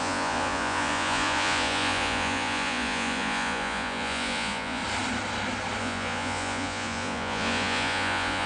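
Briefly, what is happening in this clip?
Single-disc rotary floor scrubber running: its motor hums steadily while the spinning brush swishes through soapy foam on a wet rug. The scrubbing hiss swells and fades as the machine is swept back and forth.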